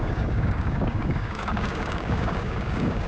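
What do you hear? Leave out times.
Wind buffeting the microphone on a moving mountain bike, over a steady rumble of tyres on a dry, loose trail with constant small rattles and knocks from the bike.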